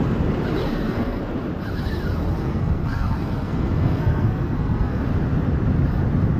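Surf breaking and washing over rocks and cobbles, a steady rushing noise with a low rumble, with wind on the microphone.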